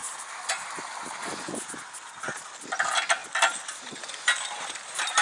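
A team of Haflinger draft horses pulling a heavy sled over bare dirt: irregular scraping, clinking of harness and trace chains, and scuffing steps, with clusters of clinks a few seconds in and again near the end.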